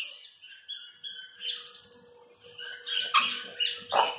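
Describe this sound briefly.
Congo African grey parrot calling: a sharp falling whistle, a few short whistled notes and a quick run of clicks.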